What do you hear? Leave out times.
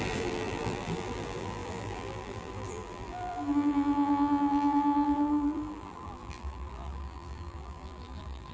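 Eastern Railway EMU local train accelerating past, its electric traction motors whining in several tones that climb steadily in pitch over the rails' rumble.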